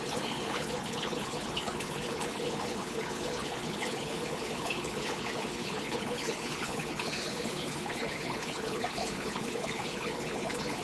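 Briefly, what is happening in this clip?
Aquarium filter and aeration running.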